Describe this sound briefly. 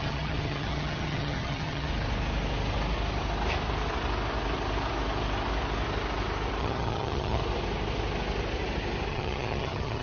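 Scania G450 truck's 13-litre straight-six diesel idling steadily.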